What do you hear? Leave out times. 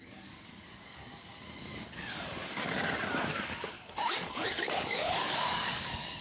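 Brushless electric motor of a Hobao Hyper ST Pro RC truck whining as it is driven, its pitch gliding up and down with the throttle.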